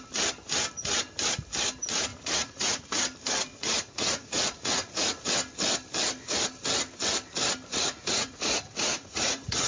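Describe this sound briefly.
An old ox-driven toka chaff cutter chopping green fodder.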